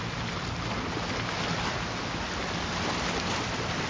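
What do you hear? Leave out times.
Sea water washing and lapping in slow swells, with wind on the microphone and a steady low drone underneath.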